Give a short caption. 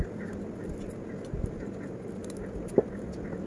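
Kitchen knife scraping and picking the skin off boiled jackfruit seeds: soft scratches and small clicks.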